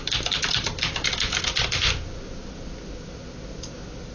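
Typing on a computer keyboard: a quick run of keystrokes that stops about two seconds in.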